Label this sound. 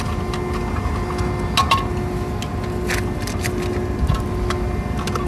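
car wash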